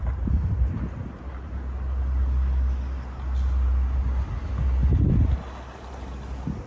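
Wind buffeting the phone's microphone: a low rumble that swells and fades, with a louder low thump about five seconds in.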